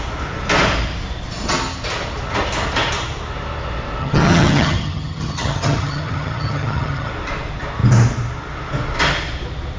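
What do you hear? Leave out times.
Scattered knocks and clatter.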